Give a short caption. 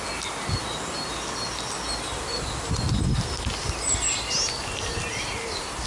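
Small birds chirping and calling in the background, with a few soft low thumps.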